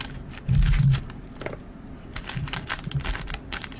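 Clear plastic card holder and sleeve being handled: light crinkling and scattered small clicks, with a short low thump about a second in.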